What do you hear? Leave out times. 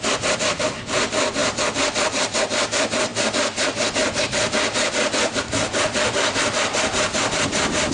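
A long serrated blade, worked by hand, saws through cured rigid polyurethane foam on a fiberglass engine cowl in rapid back-and-forth strokes, trimming the foam down to shape. The strokes stop briefly a few times.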